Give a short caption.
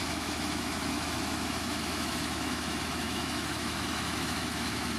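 Diesel engine of heavy road-construction machinery running steadily.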